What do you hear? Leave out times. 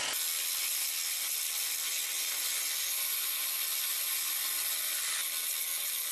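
Bench drill press running with a steady motor hum and the hiss of its bit boring into a pine board, in several cut-together stretches.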